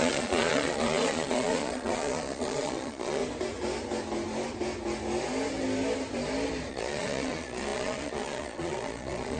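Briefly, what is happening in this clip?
Car engine revving hard during a burnout, the pitch rising and falling over and over as the driver works the throttle.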